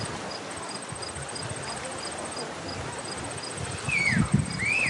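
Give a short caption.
Insects chirping.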